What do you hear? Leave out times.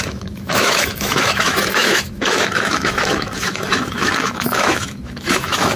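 Plastic courier mailer bag crinkling and rustling as it is handled and pulled and torn open by hand. The noise comes in irregular bursts with a few short pauses and some sharp clicks.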